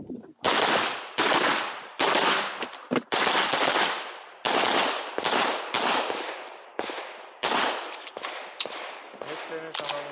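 Semi-automatic pistol fired in quick strings of shots at close range. Each shot is a sharp crack with a short decay, about twenty shots in all, some in fast pairs and some separated by brief pauses.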